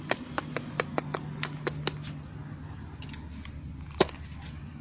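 A hen pecking dry cat kibble from a bowl: sharp, irregular clicks of its beak striking the pellets and the bowl, several a second at first, then sparser, with one louder knock about four seconds in.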